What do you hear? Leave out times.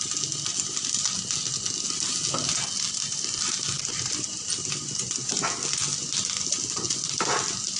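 Sabudana (sago) and potato tikkis sizzling in a little oil on a hot tava, a steady crackling hiss. A wooden spatula clicks against the pan a few times.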